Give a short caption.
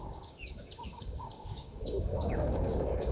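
Birds giving many quick, sharp chirps.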